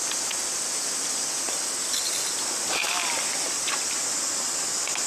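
Insects droning steadily at a high pitch, with a few faint clicks scattered through; the loudest moments are a short chirp-like sound about three seconds in and a sharp click near the end.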